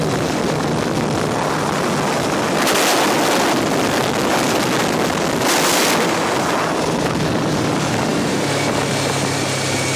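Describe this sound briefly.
Suzuki GSX-R600 K5's inline-four engine running while the motorcycle is ridden, under heavy wind rush on the microphone.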